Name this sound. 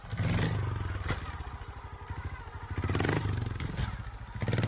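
motorcycle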